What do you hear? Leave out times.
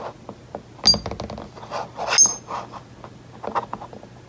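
Steel pistol parts handled and set down on a cutting mat as the CZ75 barrel comes out of the slide: light clicks and rubbing.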